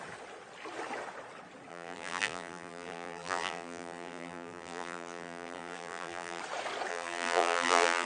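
Water lapping and trickling, like gentle sea or stream water, with a couple of soft sharp ticks early on and growing louder toward the end.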